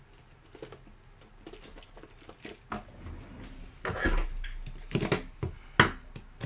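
Hands handling trading-card packs and packaging: crinkling wrappers and a few sharp taps and clicks, the loudest about five and a half seconds in.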